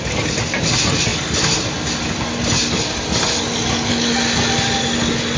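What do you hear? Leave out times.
Passenger coaches of an Indian Railways express rolling past close by, a steady rumble with wheels clattering over rail joints.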